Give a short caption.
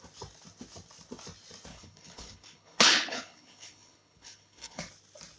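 A kitchen knife shaving the rind off a butternut squash.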